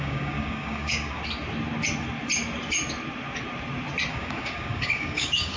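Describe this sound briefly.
Lovebirds chirping: about a dozen short, sharp, high calls at irregular intervals.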